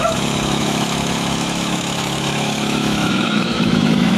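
A 49cc two-stroke mini dirt bike engine running under throttle as the bike pulls away and rides off, its note wavering a little about three seconds in.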